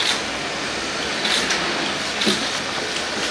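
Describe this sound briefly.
Steady room noise with a hiss, broken by scattered faint clicks and rustles.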